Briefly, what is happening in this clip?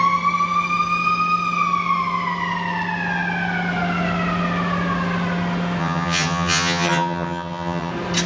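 CNC hydraulic die forging hammer over a steady machine hum.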